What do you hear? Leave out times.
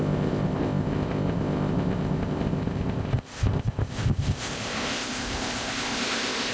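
FPV drone's electric motors and propellers humming steadily, heard from the onboard camera with wind on the microphone.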